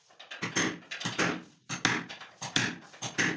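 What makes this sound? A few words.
hammer and chisel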